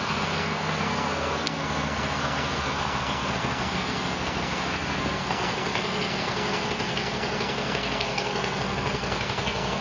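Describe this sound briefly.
2016 Harley-Davidson Road Glide Special's Twin Cam 103 V-twin with Vance & Hines exhaust starting up.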